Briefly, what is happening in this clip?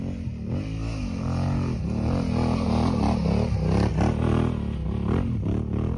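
Yamaha Ténéré 700's parallel-twin engine revving up and down as the bike climbs a steep dirt hill under load.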